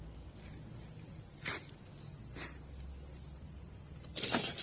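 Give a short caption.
Insects droning steadily in a high, even pitch. Over it come a few short clicks and knocks as roasted meat is pulled apart by hand over a plate.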